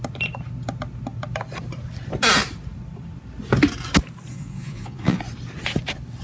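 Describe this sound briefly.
Handling noise as the camera and clock are moved: rustles and light clicks over a low steady hum.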